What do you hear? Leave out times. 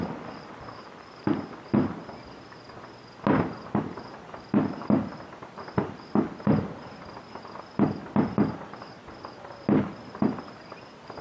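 Aerial firework shells bursting: around thirty sharp bangs at uneven intervals, some coming in quick pairs and clusters.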